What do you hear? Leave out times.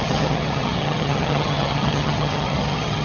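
Long container freight train passing close by.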